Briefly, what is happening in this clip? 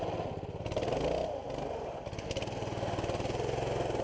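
CT200U mini bike's small single-cylinder four-stroke engine running under the rider, throttle rising and falling.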